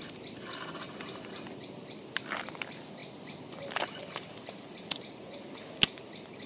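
Steady outdoor background hiss with about six short, sharp clicks scattered through the second half, one of them louder than the rest.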